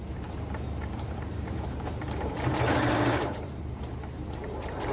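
Electric domestic sewing machine stitching through layered cotton fabric in two short runs, one about halfway through and another starting near the end.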